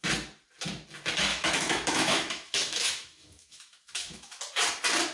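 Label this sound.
duct tape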